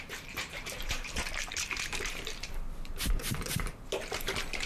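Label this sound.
scissors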